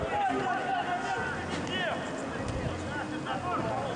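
Distant voices of players calling out across an outdoor football pitch, with scattered short shouts.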